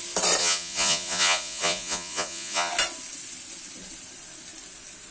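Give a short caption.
A spatula scraping and tossing food around a non-stick wok as it sizzles in hot oil, stir-frying until golden.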